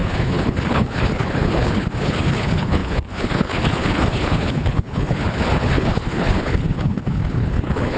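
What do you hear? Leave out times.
Steady wind noise rushing over the microphone while a Suzuki GSX-R sport bike is ridden at speed, with motorcycle and road noise mixed in underneath.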